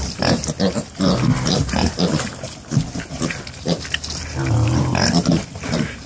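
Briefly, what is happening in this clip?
Pot-bellied pigs and six-week-old piglets grunting, short grunts coming at irregular intervals, a few of them louder than the rest.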